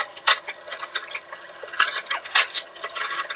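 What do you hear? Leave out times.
Bar clamps being set and tightened: rapid ratcheting clicks and metal clinks in irregular bursts, with light knocks of the clamps against the wooden board.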